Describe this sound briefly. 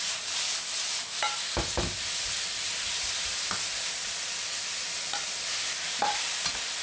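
Pork and winged beans sizzling in a hot wok as a metal spatula stirs and tosses them, with frequent scrapes and clicks of the spatula against the pan.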